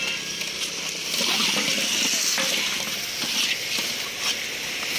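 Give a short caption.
Food frying in hot oil in a large iron karahi: a steady sizzling hiss, with occasional clicks and scrapes of a long metal ladle stirring the pan.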